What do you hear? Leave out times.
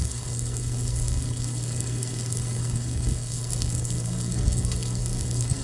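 Cubed potatoes frying on a Blackstone flat-top griddle: a faint, even sizzle over a steady low hum.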